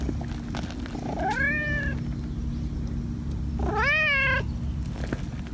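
Brown tabby cat meowing twice, affection-seeking: a longer call about a second in, then a louder, shorter one about four seconds in.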